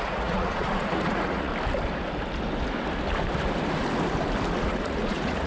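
Steady wind buffeting the microphone over small waves washing against shoreline rocks.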